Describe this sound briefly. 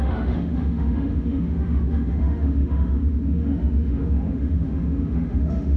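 A loud, steady low machine hum, with indistinct voices talking in the background now and then.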